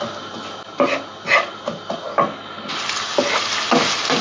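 A wooden spoon stirs and scrapes chopped onion around a non-stick pan, about two strokes a second, as the onion fries in hot oil. The oil's sizzle grows louder about three seconds in.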